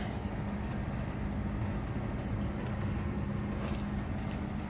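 Steady low hum and rumble of shop background noise, with a couple of faint ticks about three and four seconds in.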